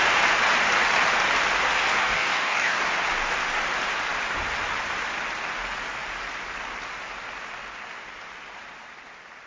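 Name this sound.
audience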